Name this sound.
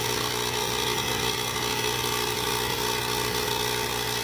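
tire inflator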